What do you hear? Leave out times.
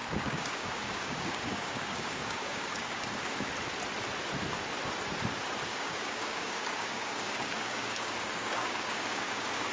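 Steady heavy rain from a tropical storm, falling and pattering on surfaces, with scattered fine drop ticks.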